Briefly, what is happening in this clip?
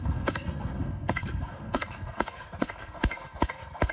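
Smith & Wesson M&P22 Compact .22 LR semi-automatic pistol firing Remington Thunderbolt rounds.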